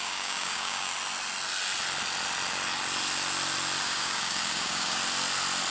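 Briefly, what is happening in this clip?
DeWalt Atomic DCS369 20V brushless compact reciprocating saw running continuously, its 12-inch Diablo pruning blade sawing back and forth through a thick log.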